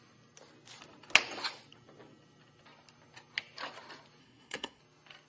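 Thin sheet-metal rake trim being bent and handled by hand, giving scattered sharp clicks and light metallic taps, the loudest about one and a half seconds in.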